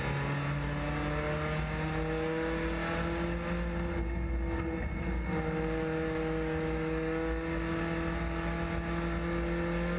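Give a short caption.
Chevrolet Cavalier street stock race car's engine heard from inside the cockpit, running at high revs.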